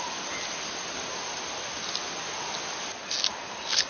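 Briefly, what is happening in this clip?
Steady high chirring of insects throughout.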